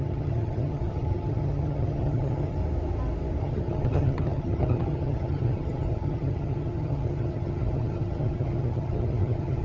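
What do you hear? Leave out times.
JR Kyushu KiHa 66/67 diesel railcar set running its diesel engines with a steady low drone as it pulls out beside the platform.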